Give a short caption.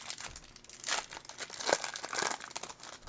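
Foil wrapper of a 2020 Topps Chrome baseball card pack crinkling and tearing as it is ripped open by hand, in irregular crackly bursts.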